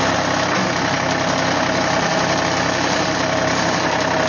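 John Deere compact tractor's three-cylinder diesel engine running steadily at idle.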